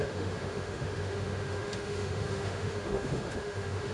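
Steady drone of a tuna purse seiner's engines and machinery heard on board: a low hum under a constant mid-pitched tone and a thin higher whine, with a couple of faint clicks.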